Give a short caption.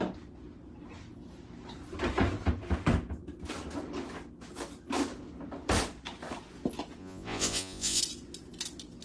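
Metal tongs clicking and scraping against a plastic container and bowl as salad is served, in irregular short strokes.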